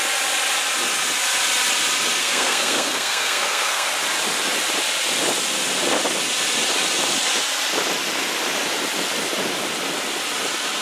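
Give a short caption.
Tow trucks and other heavy trucks driving past one after another: a steady rush of engine and tyre noise.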